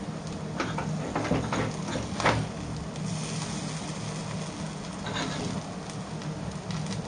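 Raw banana slices shallow-frying in oil in a pan: a steady sizzle, broken by a few light taps and scrapes of a steel spoon on the pan as the slices are turned over, the sharpest about two and a half seconds in.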